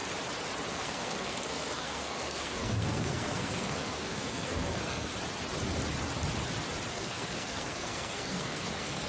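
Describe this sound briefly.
Steady hiss of rain.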